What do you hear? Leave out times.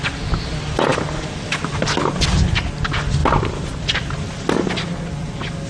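Tennis rally on an outdoor hard court.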